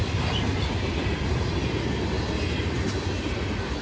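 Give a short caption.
Florida East Coast Railway freight train's boxcars and intermodal well cars rolling past on the rails with a loud, steady rumble, with faint wheel squeal now and then.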